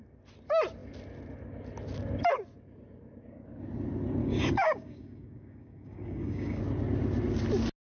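Young long-haired Weimaraner vocalizing: three short yelps that slide down in pitch, between stretches of low grumbling that build in loudness.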